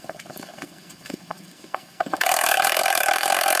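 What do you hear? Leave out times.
Glass mosaic tile sheets clicking and tapping as they are handled and pressed into thinset.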